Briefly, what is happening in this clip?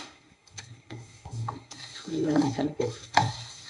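A spatula scraping and stirring flax seeds, dried red chillies and garlic dry-roasting in a ceramic-coated frying pan.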